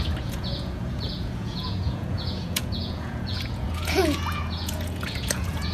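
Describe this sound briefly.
Water splashing and dripping in a metal basin as a whole raw chicken is rubbed and turned by hand.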